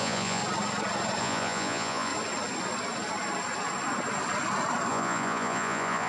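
Steady background noise with a thin, high-pitched whine above it and no distinct calls; it grows a little louder near the end.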